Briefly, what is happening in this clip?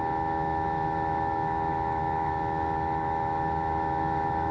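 Airbus A321-231's IAE V2500 turbofan engines heard from inside the cabin during the climb: a steady drone of several constant tones over a low rumble.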